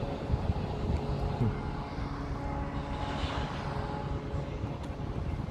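Steady engine hum with a noisy background, holding a few steady low tones, and a swell of hiss about halfway through.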